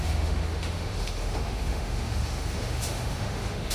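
Steady low rumble of background noise, with a few light clicks and knocks.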